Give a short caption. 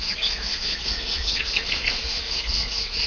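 Outdoor summer ambience: a steady, high insect chirring, with small birds chirping and trilling over it now and then.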